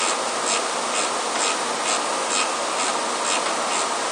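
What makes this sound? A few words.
rotary knob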